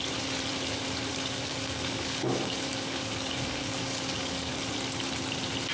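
Chicken pieces sizzling in hot oil in a frying pan, with a steady low hum underneath. A sharp knock about two and a half seconds in and a lighter click near the end.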